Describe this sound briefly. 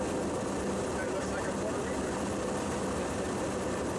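Douglas DC-7's radial piston engines running steadily at low power while the aircraft taxis, heard from inside the cockpit.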